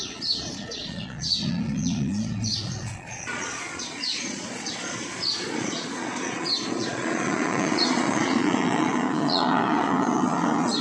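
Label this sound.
bird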